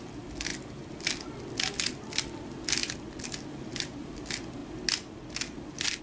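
An Aolong v2 3x3 speedcube turned fast by hand through a PLL algorithm: a string of sharp plastic clicks as the layers snap round, some coming in quick runs.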